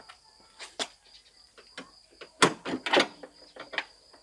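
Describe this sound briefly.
Irregular handling noise of clicks, knocks and rustles as lawn mower parts and packaging are handled.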